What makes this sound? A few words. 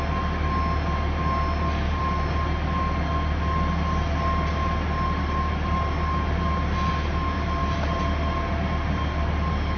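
machine hum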